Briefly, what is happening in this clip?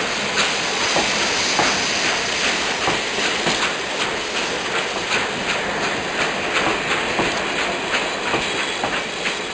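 Train running.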